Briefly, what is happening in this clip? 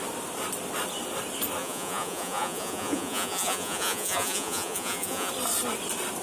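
A Labrador retriever panting steadily with its mouth open, with a few sharp clicks scattered through.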